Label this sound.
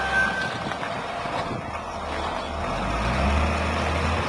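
wheel loader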